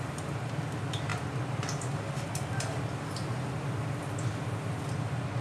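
Thick kadhi simmering in a kadai, with bubbles popping in irregular soft clicks over a steady low hum.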